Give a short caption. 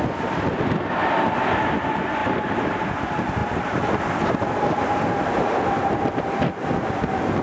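Jet engines of a Boeing 777 airliner landing and rolling out, heard under heavy wind buffeting on the microphone.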